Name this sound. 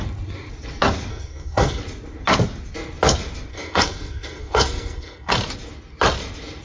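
wood knocking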